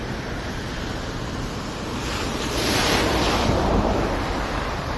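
Wind rumbling on a phone's microphone, with a rushing hiss that swells and fades about three seconds in.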